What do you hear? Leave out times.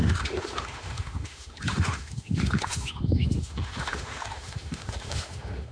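Pond water sloshing and splashing as a person wades in up to the waist, in irregular swishes.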